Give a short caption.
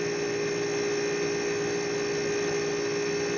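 Vintage Westinghouse 5,000 BTU window air conditioner running, its reciprocating compressor and fan making a steady hum with a whine.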